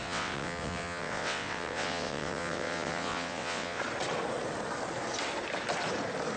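Skateboards rolling on pavement and grinding along a ledge, with repeated sharp clacks of boards popping and landing.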